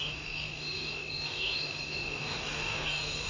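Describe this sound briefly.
Insects, crickets among them, chirring in a steady chorus of high trills.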